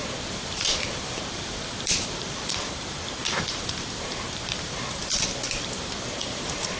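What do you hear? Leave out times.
Scattered sharp clicks and taps in irregular clusters as a kitten bats at and bites a blue plastic stick.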